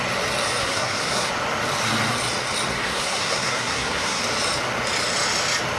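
A wood lathe running while a hand-held turning tool scrapes and cuts a spinning wooden baluster blank: a steady rasping hiss that swells and eases as the tool is worked along the wood, over the low hum of the lathe.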